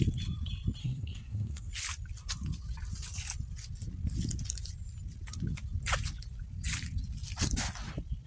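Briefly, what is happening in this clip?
Wind buffeting a phone's microphone, a steady low rumble, with irregular crunches and rustles of footsteps through grass and undergrowth as the person walks.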